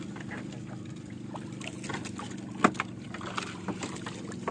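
Water dripping and trickling as a wet fishing net is hauled by hand out of the sea over the side of a small outrigger boat, with a steady low hum underneath and one brief sharp knock nearly three seconds in.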